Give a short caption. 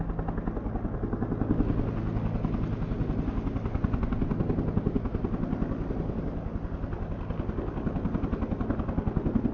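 UH-1 'Huey' helicopter running, its two-bladed main rotor beating in rapid, even pulses over a steady low engine drone.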